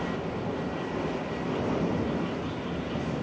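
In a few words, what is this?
thunder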